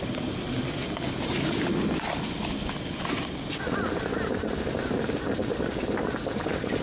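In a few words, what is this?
ambience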